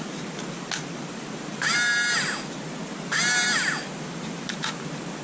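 Black & Decker cordless screwdriver's small electric motor run in two short bursts of about half a second, a steady whine each time, with a couple of sharp clicks between. The freshly oiled motor is running smoothly on its new lithium battery.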